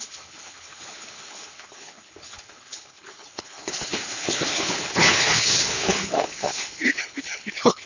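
Rustling and crackling of leafy plants being pushed and handled, growing louder from about four seconds in, with scattered small snaps.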